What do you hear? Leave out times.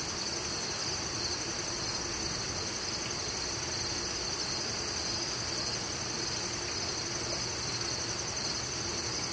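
A night chorus of crickets and other insects: steady, high-pitched trilling that runs on without a break.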